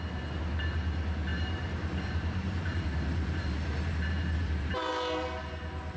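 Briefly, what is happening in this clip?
BNSF diesel freight locomotive's air horn sounding for a grade crossing, several tones together in each blast.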